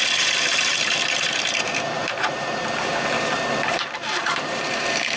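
A block of dry ice pressed on a running Pentium 4's bare CPU, screeching and chattering against the hot metal in a high-pitched racket. The racket stops about one and a half seconds in, leaving a quieter steady noise with a few sharp ticks.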